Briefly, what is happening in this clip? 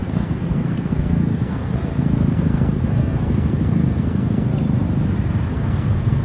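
Steady engine and road noise from riding a motor scooter slowly through street traffic, a low continuous rumble with other motorbikes running nearby.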